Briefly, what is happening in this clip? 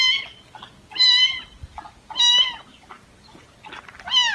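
A very young kitten mewing.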